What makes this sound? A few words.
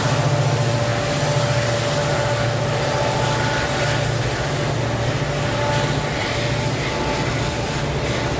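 diesel locomotive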